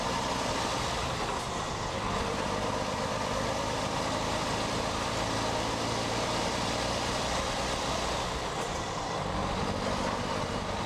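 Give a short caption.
Volvo FMX 460's 13-litre straight-six diesel running under way through a broken, straight-through exhaust stack: a loud, raw exhaust note heard right at the pipe.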